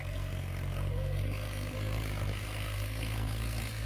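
Farm tractor's diesel engine running steadily under load as it pulls a tine cultivator through dry soil, its tone shifting about one and a half seconds in.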